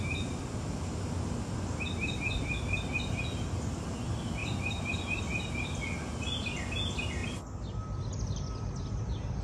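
A songbird singing three phrases of quick, evenly repeated chirps, the last phrase ending about three quarters of the way through, over a steady low outdoor rumble.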